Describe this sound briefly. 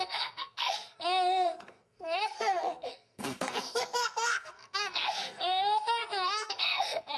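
A baby laughing in long runs of rapid, pulsing laughs, with short pauses between them.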